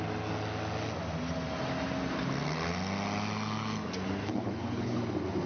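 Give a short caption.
Tinger tracked amphibious ATV's rear-mounted, water-cooled petrol engine running under load, its pitch rising and falling again and again as it revs up and eases off, over a steady low drone.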